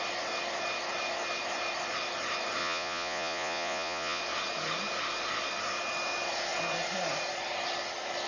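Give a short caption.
iTeraCare terahertz wand blowing air with its built-in fan, a steady hair-dryer-like whoosh with a faint constant whine under it.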